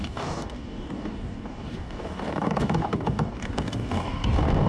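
Low wind rumble on the microphone, with many light clicks and knocks from handling gear in a kayak.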